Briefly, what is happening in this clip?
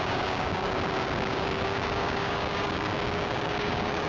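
Single-seater race car's engine running hard at speed, picked up by an onboard camera, with heavy wind and road noise.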